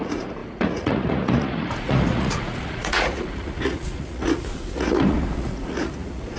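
Crunching bites into hard chunks of cornstarch, mixed with fireworks going off in bangs and crackles; a dozen or so sharp cracks and thumps at irregular intervals.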